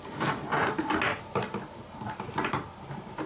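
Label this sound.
plastic construction toy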